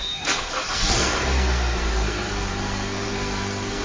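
2019 Honda HR-V's 1.8-litre four-cylinder engine being started: a short crank, then it catches about a second in with a brief flare of revs and settles to a steady idle.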